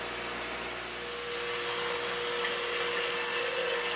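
Horizontal metal-cutting bandsaw running and cutting a bevel through iron handrail bar: a steady machine noise, with a steady whine joining about a second in as the cut goes on.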